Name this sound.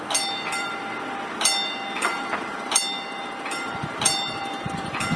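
crossing bell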